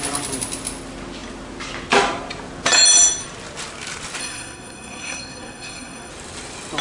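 A small motor running with a rapid pulse and a high whine stops about half a second in. Then come sharp ringing clinks of metal or glass, the loudest about two and a half seconds in, with a few fainter ones after.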